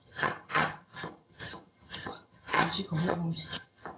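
Chef's knife chopping onion and spring onion on a wooden cutting board: about ten uneven knife strikes in four seconds, the loudest a little under three seconds in.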